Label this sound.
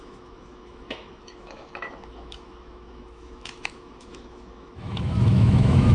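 peanut shells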